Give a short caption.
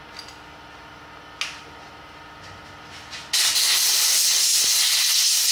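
Iwata AirGunsa 1.3 mm air spray gun hissing.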